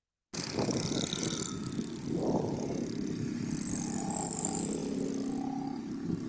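Road traffic, the engines of cars and motorcycles driving past, with one passing vehicle swelling louder about two and a half seconds in.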